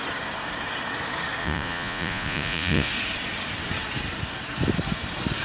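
Steady outdoor hum of road traffic on the adjacent road. Irregular low rumbles and thumps set in about two seconds in.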